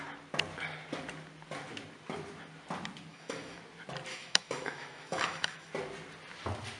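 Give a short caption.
Footsteps climbing steel chequer-plate stair treads.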